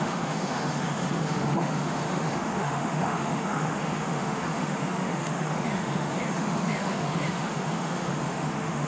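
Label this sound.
birds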